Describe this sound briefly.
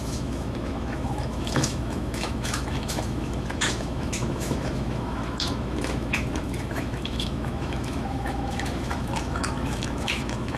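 Crispy fried chicken drumsticks being bitten and chewed close to the microphone: irregular sharp crunches among the chewing.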